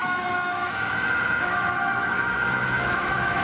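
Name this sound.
siren, helicopter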